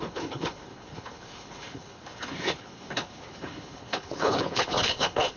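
Light taps and rustles of plastic stencil transfer sheets being handled and laid on a wooden sign frame, with a denser run of them about four and a half seconds in.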